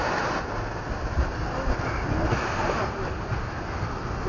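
Sea surf washing on the shore, a steady noisy wash, with wind on the microphone and faint voices in the background.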